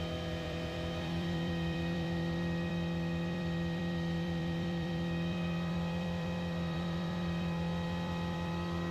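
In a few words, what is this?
car engine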